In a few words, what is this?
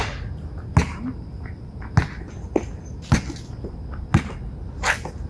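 basketball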